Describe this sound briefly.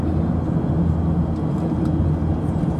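Steady drone of a Boeing 737-700's CFM56-7B turbofan engines heard inside the passenger cabin during the climb after takeoff, with a faint thin high tone running through it.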